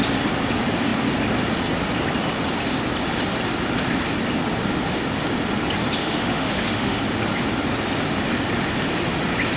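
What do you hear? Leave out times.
Steady outdoor background ambience: a continuous low rumble with a thin, unbroken high tone and scattered short, high chirps.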